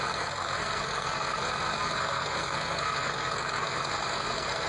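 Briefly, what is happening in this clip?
Truck engine idling, its exhaust exiting through an open Badlanz electric exhaust cutout.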